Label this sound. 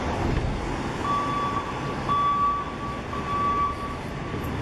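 reversing alarm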